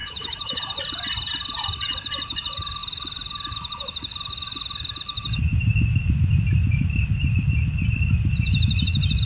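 Crickets and other insects calling: a fast, pulsed cricket trill stops a little past halfway and starts again near the end, over several steadier high insect tones. A little past halfway a louder low rumble sets in and runs on beneath them.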